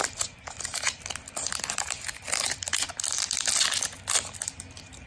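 Foil Pokémon booster-pack wrapper being torn open and crinkled by hand: irregular crackling rustles, busiest around the middle and thinning out near the end.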